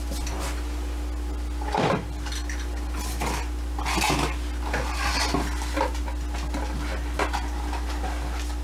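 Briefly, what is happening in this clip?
Scattered clinks, taps and knocks as a small glass jar is handled and small boxes are set out one by one on a hard floor while scent articles are laid for a dog's search game.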